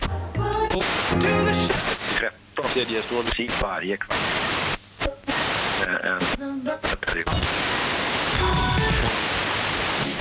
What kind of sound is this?
Sound effects > Objects / House appliances
Radio static 2
Radio static that was recorded sometime in 2022 using a Zoom H1 plugged into the aux output of a Tivoli analog radio.
am, fm, frequency, radio